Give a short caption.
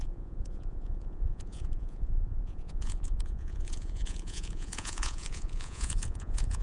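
Handling noise from unboxing an airsoft pistol: cardboard box, plastic wrap and paper instructions rustling and crinkling, with scattered sharp clicks and taps, over a steady low rumble.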